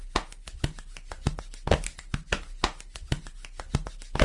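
A quick, uneven run of sharp clicks or claps, about five a second.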